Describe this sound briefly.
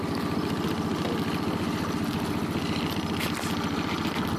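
Small tiller outboard motor running steadily at low speed, a low hum.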